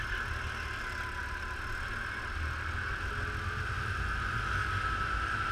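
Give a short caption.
Racing kart's engine heard from on board, running continuously through a lap.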